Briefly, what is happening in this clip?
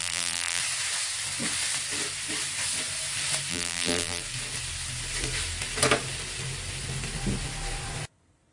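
Green beans and tempe sizzling in a hot nonstick pan while a spatula stirs and tosses them, with steady frying hiss and scattered scrapes and clicks of the spatula against the pan.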